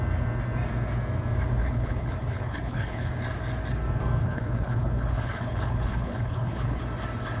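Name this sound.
hair clipper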